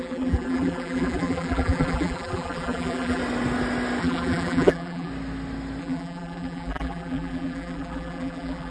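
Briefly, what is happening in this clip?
Genie GTH-5519 telehandler's engine running steadily while it handles a steel pipe.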